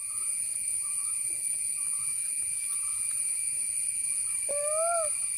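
Steady high-pitched insect drone. About four and a half seconds in come two hooting calls, each rising and then falling, blown through cupped hands in imitation of a bird.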